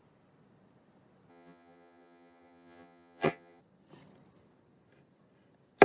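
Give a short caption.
Crickets chirring in a steady high trill, with two sharp knocks.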